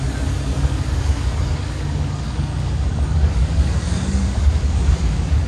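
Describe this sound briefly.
City traffic on a rain-wet street: cars passing with a steady hiss of tyres on wet road, over a low, uneven rumble.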